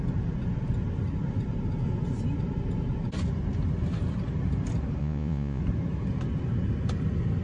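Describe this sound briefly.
Cab noise of a GMC truck driving slowly through a turn: a steady low rumble from the engine and tyres, heard from inside the cab.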